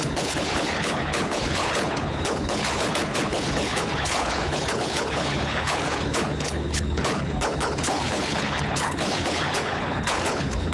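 Heavy rifle fire from many guns at once, the shots overlapping in a dense, unbroken crackle of gunfire.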